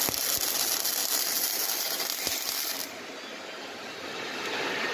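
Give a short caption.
MIG welding arc crackling and sizzling steadily as a bead is run along a steel beam.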